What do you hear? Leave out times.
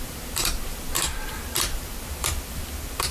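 Yashica FX-7 shutter speed dial being turned step by step.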